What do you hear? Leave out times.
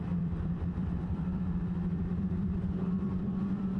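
Snowmobile engine running at a steady cruising speed on a trail ride, holding an even pitch with only small rises and falls of the throttle.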